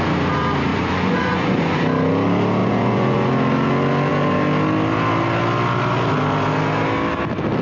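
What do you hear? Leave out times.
V8 muscle cars accelerating hard side by side at highway speed in a roll race, heard from inside a car with wind rushing past. The engine note sinks.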